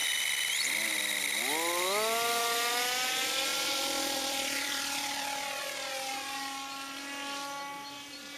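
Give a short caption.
Radio-controlled Magnus-effect model aircraft running its motors, propellers and spinning rotor cylinders. A high whine spins up at once.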